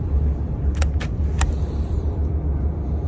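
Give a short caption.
Canon EOS 60D DSLR shutter firing several times.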